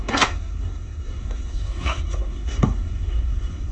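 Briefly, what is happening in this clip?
Hotel room door being opened and handled: latch and handle clicks.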